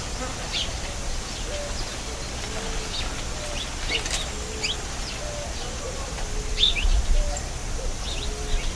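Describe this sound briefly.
Birds calling: scattered short chirps and repeated arching call notes at several pitches.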